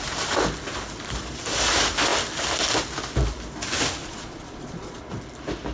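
Loose plastic packaging crinkling as it is pushed aside while a taped cardboard box is handled and shifted on a table, with irregular rustles, a few sharp clicks and soft knocks.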